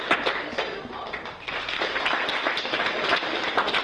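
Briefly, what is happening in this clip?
Audience applauding.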